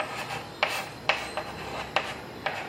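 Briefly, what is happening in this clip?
Chalk writing on a blackboard: a dozen or so faint, short, irregular scratches and taps of the chalk stick on the board.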